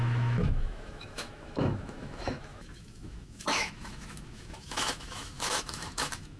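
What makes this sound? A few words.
scissors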